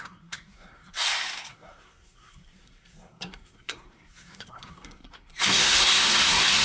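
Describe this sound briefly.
Metal tools and suspension parts clinking and knocking while a front axle is worked free of a car's hub and steering knuckle.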